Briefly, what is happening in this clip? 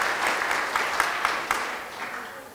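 Wedding guests applauding.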